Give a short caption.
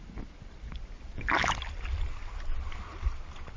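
Sea water sloshing and gurgling close around the camera as it swims along rocks and dips in and out of the surface.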